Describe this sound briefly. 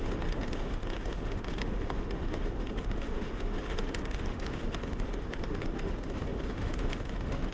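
Hero Xpulse 200 single-cylinder motorcycle being ridden in heavy rain: a steady, loud rush of wind and road noise on the microphone with the engine running underneath, unchanging throughout.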